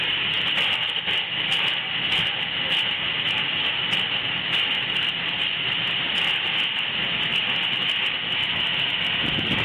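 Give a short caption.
Engine noise running steadily, with a high whine that holds one pitch and scattered sharp crackles and clicks throughout.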